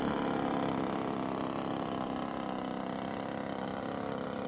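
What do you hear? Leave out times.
Engines of a radio-controlled scale-model C-119 gunship running at low throttle while it taxis.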